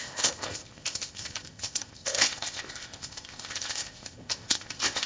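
Trading cards and plastic being handled by hand: rustling crinkles with a run of small clicks and snaps, the sharpest about two and a half seconds in.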